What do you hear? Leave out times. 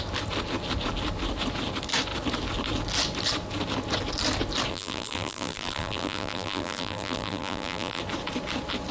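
Two guinea pigs biting and chewing watermelon flesh: a steady run of small crunches and clicks.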